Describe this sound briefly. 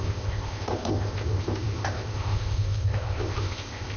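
Potato tikkis deep-frying in hot oil in a pan: a steady sizzle, with a few light clicks of a metal slotted spoon against the pan and a low hum underneath.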